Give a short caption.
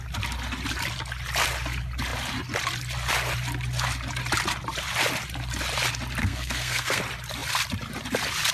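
Muddy water in a shallow rice-field pool being bailed out by hand with plastic buckets.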